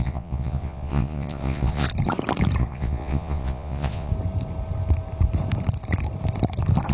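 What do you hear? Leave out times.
Water sloshing and gurgling around an underwater camera, with many irregular clicks and crackles over a low rumble and a faint steady hum.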